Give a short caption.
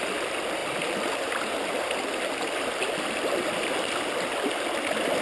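Shallow river riffles rushing steadily over rocks.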